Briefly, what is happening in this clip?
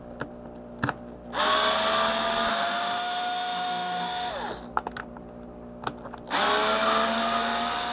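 Cordless drill-driver with a hex bit backing out the case screws of a small smart speaker.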